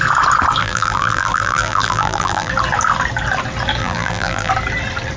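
Water poured in thin streams from two glasses into two ceramic mugs, a steady trickle and splash into the water already in the mugs that grows slightly fainter toward the end.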